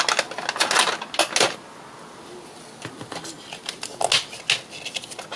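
Paper rustling and handling of a journal page while a rubber band is stretched around it, then three sharp snaps in the second half as the elastic is let go against the page.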